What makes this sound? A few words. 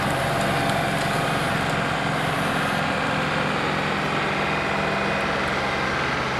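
tractor engine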